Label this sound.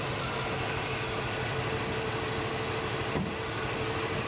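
car engine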